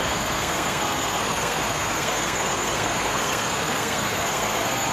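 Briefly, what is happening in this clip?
Steady, even hiss with a faint high thin tone held above it; no calls from the bird.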